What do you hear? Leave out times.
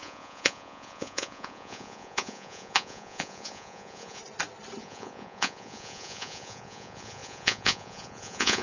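Bubble-wrap packaging and a cardboard box rustling and crinkling, with irregular sharp plastic clicks and clacks as Rubik's cubes are unpacked and set down on a wooden table.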